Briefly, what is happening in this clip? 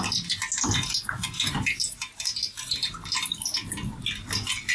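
Tap water running onto gloved hands and splashing into a plastic bowl as a fish is rinsed and rubbed clean, with many irregular splashes and drips.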